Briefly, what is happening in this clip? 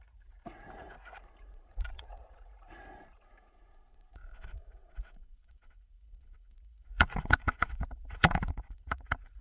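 Muffled underwater sound of a spearfisher moving through river snags: irregular knocks and clicks of gear against wood and the camera housing, over a low steady rumble.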